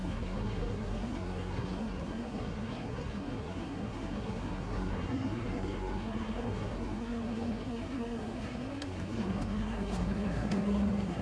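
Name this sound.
vehicle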